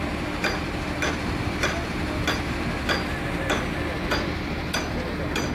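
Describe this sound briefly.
A vehicle engine running steadily under crowd voices.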